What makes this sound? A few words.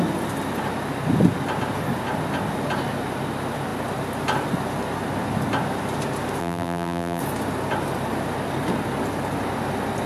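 hydraulic pump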